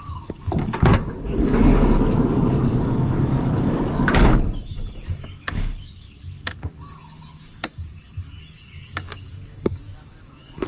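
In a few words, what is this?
sliding door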